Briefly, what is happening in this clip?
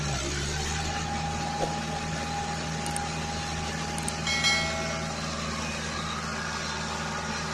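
Tractor engine running at a steady idle, a low even drone.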